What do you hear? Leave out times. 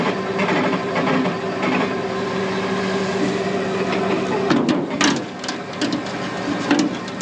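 A prawn boat's hydraulic trap hauler runs with a steady hum and rattle as it pulls in the trap line.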